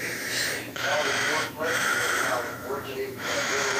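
A person breathing heavily and wheezily through the nose close to the microphone, with a faint low voice murmuring underneath.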